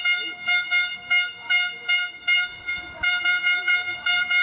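A horn sounding in quick repeated toots, about three a second, with a short pause near the middle, stopping shortly before the end.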